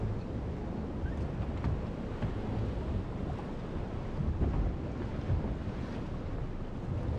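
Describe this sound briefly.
Wind buffeting the microphone over a rough sea, with surf breaking on rocks: a steady rushing noise.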